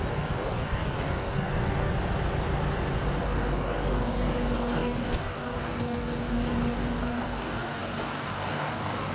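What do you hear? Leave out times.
Diesel engine of a John Deere compact track loader running steadily under work.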